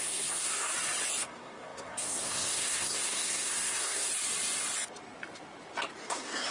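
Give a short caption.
Gravity-feed airbrush spraying paint with a steady hiss of air.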